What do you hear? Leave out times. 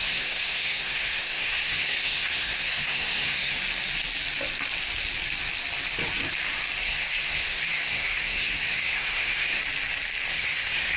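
Masala-coated fish pieces shallow-frying in hot oil in a kadai.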